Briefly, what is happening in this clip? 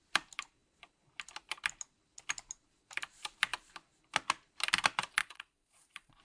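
Keystrokes on a SteelSeries Apex Pro TKL mechanical keyboard with its linear OmniPoint magnetic switches.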